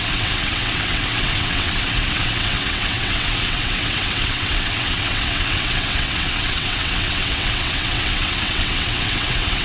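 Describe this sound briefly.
Motorcycle engine running at a steady, unchanging speed, with a constant rush of wind noise over it.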